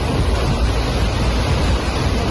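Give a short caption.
Farm tractor's diesel engine running steadily as it drives through floodwater, under a steady rush of water and wind noise.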